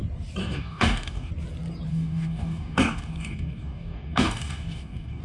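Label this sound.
axe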